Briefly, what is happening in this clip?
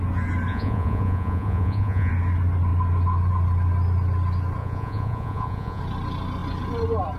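Narrowboat's inboard engine running with a steady low drone as the boat moves along.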